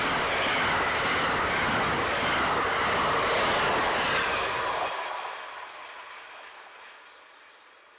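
Amtrak passenger cars passing close at speed: a loud, steady rush of wheels on rail and air that drops off sharply about five seconds in as the last car goes by, then fades as the train moves away, leaving a thin high steady tone.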